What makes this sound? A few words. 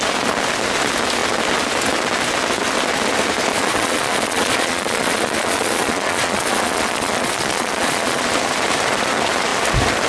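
rain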